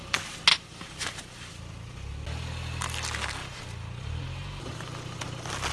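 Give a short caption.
A car engine runs low and slow as a tyre rolls over small hard objects and plastic cups.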